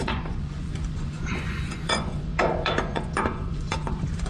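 Steel hand wrenches clinking on metal fittings and against each other: a scattered series of sharp, ringing clinks over a steady low hum.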